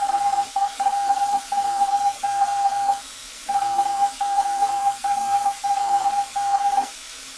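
Morse code from the Linux 'morse' program: a single steady beep keyed on and off in dots and dashes, spelling out lines of text, with two longer pauses between words. It plays from computer speakers and is picked up by the microphone.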